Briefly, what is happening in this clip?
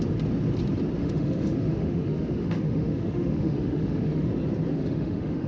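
Airliner cabin noise during the landing roll.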